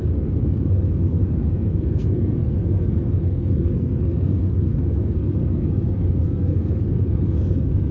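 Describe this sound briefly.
Steady low rumble of an Airbus A320-family jet airliner's engines and rushing air, heard inside the passenger cabin on final approach with the flaps extended.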